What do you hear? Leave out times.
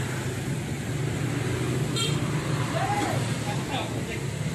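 A steady low engine hum, with indistinct voices over it now and then.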